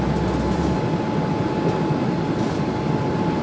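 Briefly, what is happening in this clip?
Cabin noise of a jet airliner climbing out after takeoff: a steady rush of engine and airflow noise.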